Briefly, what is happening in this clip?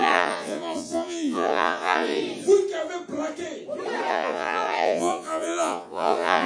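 A small congregation praying aloud all at once, many loud voices overlapping in shouted, fervent prayer.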